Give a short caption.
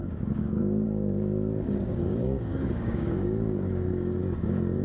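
Benelli 300 motorcycle's parallel-twin engine being ridden off-road, its revs climbing and dropping over and over as the throttle is worked.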